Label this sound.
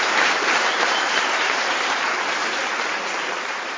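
applause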